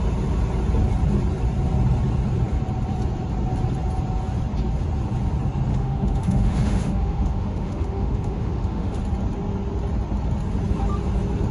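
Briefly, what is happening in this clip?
Steady low rumble of engine and road noise inside a semi-truck's cab at highway speed.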